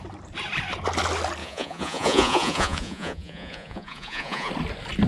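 A hooked Suwannee bass splashing and thrashing at the water surface as it is reeled in beside the boat, in several bursts of splashing.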